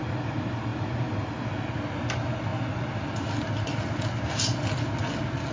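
Spatula stirring dry dark chocolate chips in a stainless steel bowl set over heat for melting: scraping and clicking against the metal, starting about three and a half seconds in, over a steady low hum.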